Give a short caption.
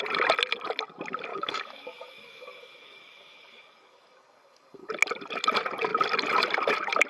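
Scuba diver's breathing heard underwater.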